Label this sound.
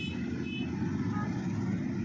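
go-kart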